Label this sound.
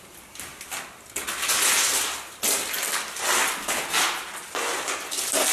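footsteps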